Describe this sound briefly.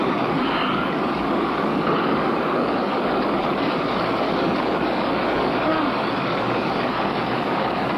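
A car engine and tyre noise run steadily at speed.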